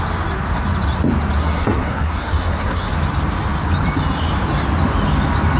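A bird chirping faintly: a string of short, high, trilled chirps repeating about every half second, with two soft knocks a little after the first and second seconds.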